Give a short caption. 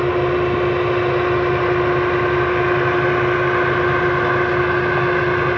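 Diesel freight locomotives running with a steady whine over a low engine rumble, slowly growing louder as the train approaches.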